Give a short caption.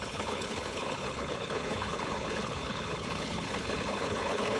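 Small belt-driven electric grain mill running under load, grinding dried corn kernels into meal, with a steady grinding rattle.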